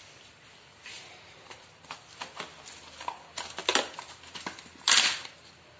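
Scattered light clicks and knocks as kitchen containers and a spoon are handled, with one louder, brief scraping rustle about four and a half seconds in.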